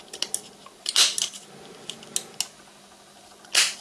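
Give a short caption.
Scattered small clicks and taps from handling a Nokia 6300's casing parts during reassembly.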